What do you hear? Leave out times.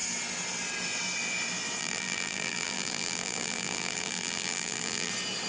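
Old table saw ripping a cedar board, running steadily under load.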